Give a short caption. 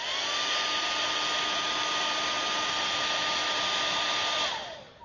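Handheld hair dryer switched on.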